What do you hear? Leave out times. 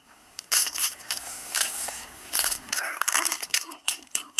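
Metal wrench striking a 2.5-inch laptop hard drive again and again: a fast, irregular run of sharp metallic hits.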